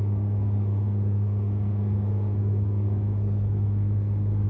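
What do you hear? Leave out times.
Inside the cabin of a Bombardier Dash 8 Q400, its turboprop engines and propellers run at low power with a rumble and shifting drone.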